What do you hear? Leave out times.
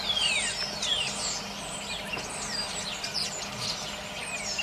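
A flock of songbirds calling together: many short, falling whistles and chirps overlapping continuously. A faint steady low hum runs underneath.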